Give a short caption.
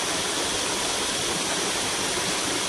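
Small waterfall, thin streams of water pouring over a rock ledge and splashing below: a steady, even rush of falling water.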